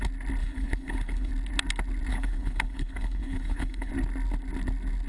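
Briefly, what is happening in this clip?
Mountain bike riding fast down a dirt trail: steady rumble with wind buffeting on the microphone, and frequent sharp clicks and rattles as the bike goes over bumps and roots.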